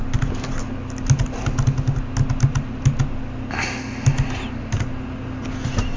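Typing on a computer keyboard: irregular clusters of key clicks with short pauses between them.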